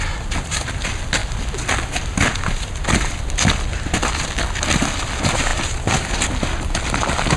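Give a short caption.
Irregular crunches and knocks of footsteps and shovels working coarse sand and gravel as a heavy wooden post is handled and set in its hole.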